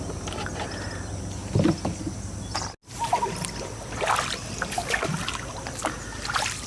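Small boat being paddled with a bamboo pole: soft splashes and trickling as the pole dips and pulls through the water, with scattered knocks. There is a brief cut about two and a half seconds in.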